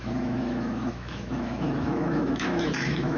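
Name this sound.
dog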